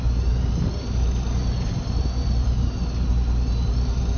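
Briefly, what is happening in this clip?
A fishing boat's engine running steadily with a low hum, while a faint high whistle wavers up and down over it.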